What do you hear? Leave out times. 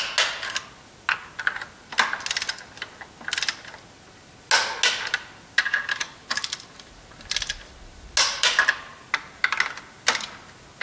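Ratchet and torque wrench clicking on the cylinder head bolts of a BMW M52 straight-six as they get their first-stage tightening to 40 Nm. Runs of quick ratcheting clicks.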